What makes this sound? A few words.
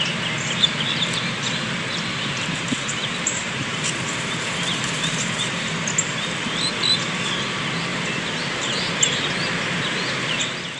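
birds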